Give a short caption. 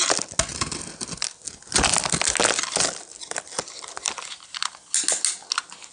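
A utility-knife blade shaving a bar of dry, painted soap, each stroke a crisp, crunchy scrape.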